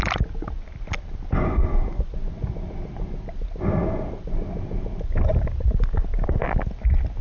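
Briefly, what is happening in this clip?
Scuba diver breathing on a regulator underwater.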